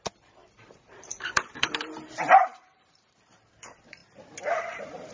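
An excited whippet barking and whining, loudest about two and a half seconds in, with a few sharp knocks.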